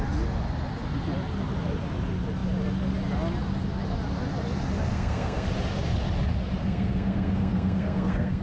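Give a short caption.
A large engine running steadily over a low rumble.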